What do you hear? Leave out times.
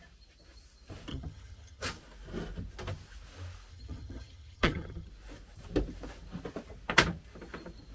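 Rustling, rubbing and irregular knocks of a person picking up and handling a pair of laced boots on a plank floor, with several sharp knocks.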